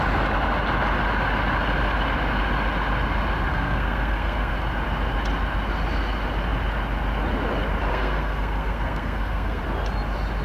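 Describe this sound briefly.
Class 150 diesel multiple unit running past and moving away.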